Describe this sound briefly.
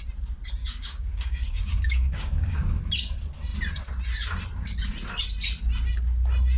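Quail feeding: many short, irregular pecks and rustles in the seed, greens and litter, mixed with brief bird chirps.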